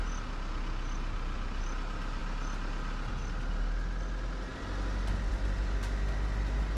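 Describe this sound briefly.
Motor vehicle engine running steadily with road and wind rumble, heard close up from a vehicle creeping alongside a climbing cyclist, with a steady high whine over the top.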